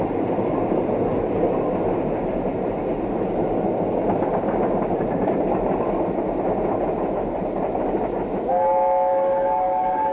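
A train running along the track with a steady rumble and clickety-clack. Near the end a steady chord of three held notes sounds, like a train horn, and the rumble drops away.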